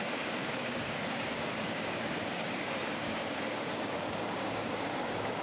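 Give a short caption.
Freight train cars rolling past, with a steady noise of wheels on rail.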